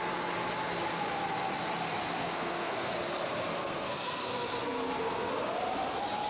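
Train running: a loud rushing rail noise that cuts in abruptly, with a whine that slowly sinks in pitch and then rises quickly back about five and a half seconds in.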